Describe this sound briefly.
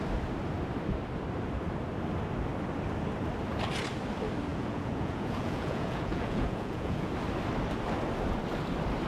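River whitewater rushing steadily, with wind buffeting the microphone.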